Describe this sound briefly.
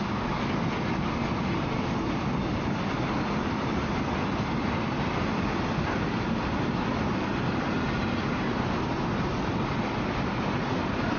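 Loaded container wagons of a broad-gauge freight train rolling past, with the steady sound of steel wheels running over the rails.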